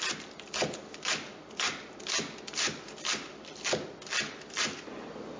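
Knife chopping green onions on a plastic cutting board: ten even chops, about two a second, stopping near the end.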